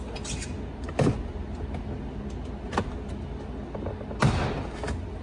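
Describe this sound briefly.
Plastic retaining clips of a pickup's interior door trim panel popping loose one after another as the panel is pried off.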